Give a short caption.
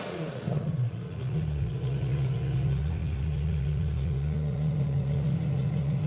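Ferrari F12berlinetta's 6.3-litre V12 through an ARMYTRIX titanium exhaust, with the car standing still.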